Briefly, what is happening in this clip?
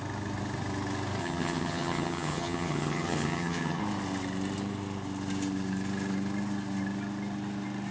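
Gas engine of a hybrid remote-controlled slope mower, which drives an alternator for its electric drive, running steadily at one speed while the mower cuts grass.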